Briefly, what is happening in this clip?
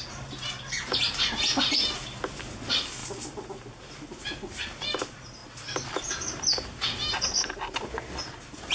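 Ferret and cat wrestling on a fleece blanket.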